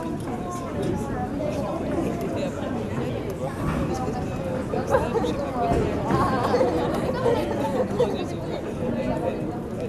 On the first sunny sunday of this year, people are lazying with great well-being on the bars terraces.